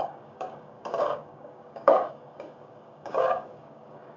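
Spatula scraping and knocking against a frying pan while stirring bitter gourd and scrambled egg, about six irregular strokes, as the egg finishes cooking.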